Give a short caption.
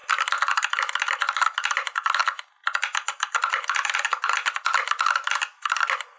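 Continuous fast typing on a NovelKeys NK65 aluminium-case mechanical keyboard with lubed and filmed NovelKeys Cream linear switches, lubed stock stabilizers, a silicone dampening sheet and PBT keycaps. It is a dense run of keystrokes broken by a few brief pauses.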